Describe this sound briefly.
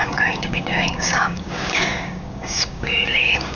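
Close-miked ASMR mouth sounds: quick wet clicks, lip smacks and nibbling noises made right at the microphone, mixed with soft whispery breaths.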